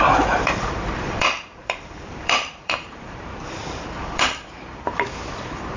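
A hammer striking a hole punch through a rubber mud flap resting on a wooden board: three hard, sharp blows spread over a few seconds, with a few lighter taps between them.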